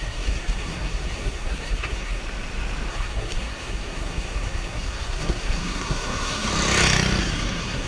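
Wind rumbling on a bicycle-mounted action camera's microphone while riding, with a motor scooter coming up and passing close about six and a half seconds in, its engine hum swelling and then fading.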